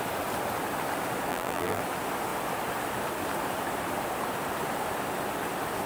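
River water rushing over rocks: a steady, even rush.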